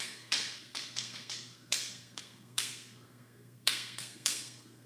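Sharp, irregular knocks, about a dozen in five seconds: a hard-candy scorpion lollipop being struck against a concrete garage floor to crack it open.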